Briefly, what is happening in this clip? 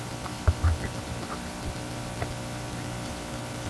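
Muffled underwater sound picked up inside a camera housing.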